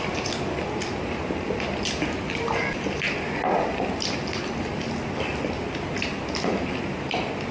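Fingers squishing and mixing rice with chicken curry on a plate, giving a scatter of soft wet clicks and squishes. The loudest snap comes about three seconds in.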